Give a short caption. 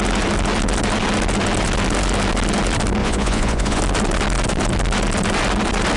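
Loud, steady wind buffeting on a Garmin VIRB action camera's microphone as a bicycle descends at about 40 to 50 mph.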